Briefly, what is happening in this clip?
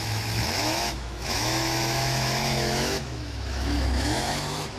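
Monster truck engines revving hard on the dirt arena floor, their pitch climbing and falling again and again as the trucks accelerate and jump, broken by several abrupt cuts.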